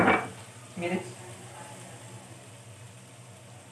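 Onions and tomatoes frying in oil in an aluminium pot, a faint steady sizzle under a low steady hum. A spoon knocks sharply against the pot once at the start.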